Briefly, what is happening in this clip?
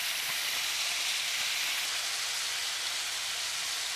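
Raw shrimp sizzling in hot oil with garlic in a frying pan, a steady loud hiss.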